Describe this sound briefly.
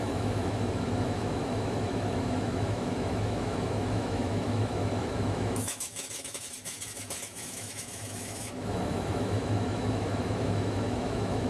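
Automated circle welder running a stitch-weld cycle.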